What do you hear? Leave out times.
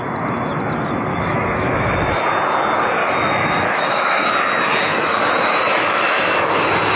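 An Airbus A330-200 airliner passing low overhead on final approach, with its twin jet engines at approach power.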